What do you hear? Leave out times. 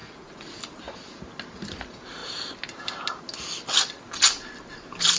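Close-miked mouth sounds of eating noodles: slurping strands and chewing, with scattered sharp wet smacks and clicks.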